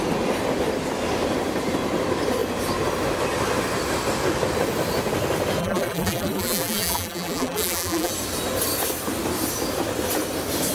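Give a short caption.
Freight train tank cars rolling past, a steady rumble of steel wheels on rail.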